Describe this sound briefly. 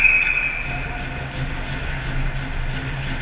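Ice hockey arena ambience heard from behind the goal, with play at the far end of the rink: a low hum and faint distant noise from the ice.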